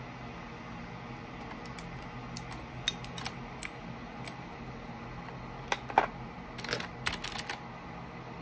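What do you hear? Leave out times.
Mechanical keyboard (Keychron K8 Pro) keys and keycaps clicking in irregular scattered clusters, as when keycaps are pressed on and keys tried, not steady typing. A faint steady low hum runs underneath.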